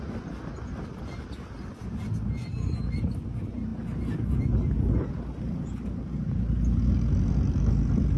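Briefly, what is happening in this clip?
Desert buggy engine running under way over sand, with wind and tyre noise.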